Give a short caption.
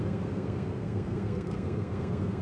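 Cabin noise of an Embraer E-190 airliner on its takeoff roll: its two GE CF34 turbofans at takeoff power make a loud, steady low rumble.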